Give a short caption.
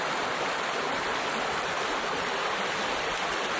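Rain-swollen creek running high, a steady, even rush of flowing water.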